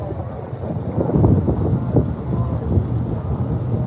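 Wind rumbling on a phone's microphone, with faint background voices.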